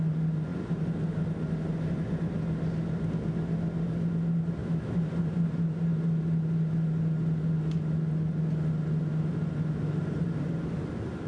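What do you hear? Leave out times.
Inside the cabin of a moving city bus: engine and road noise.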